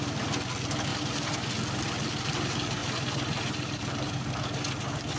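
Tractor engine running steadily at a constant speed, powering a transit concrete mixer.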